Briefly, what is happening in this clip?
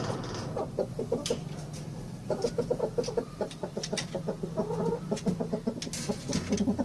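Broody hens clucking in long runs of fast, soft clucks.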